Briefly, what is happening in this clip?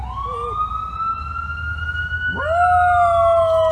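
A siren wails.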